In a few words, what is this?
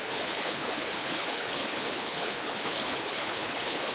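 stream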